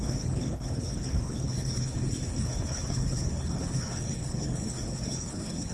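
Night insects chirping steadily in a high pitch, over a steady low hum and rumble.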